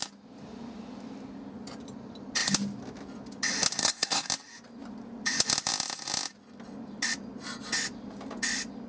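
Harsh, crackly bursts of metalworking on the car's sheet-steel panel, repeated every second or so, some about a second long and some shorter, with a steady low hum underneath.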